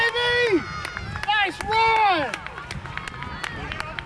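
Excited shouting from sideline voices: several loud, drawn-out yells in the first half, each rising and falling in pitch, then fainter calls, over scattered sharp ticks.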